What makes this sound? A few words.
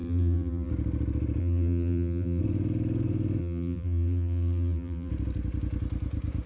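motorcycle engine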